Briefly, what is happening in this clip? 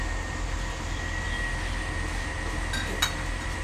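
Steady background hum with a faint steady tone.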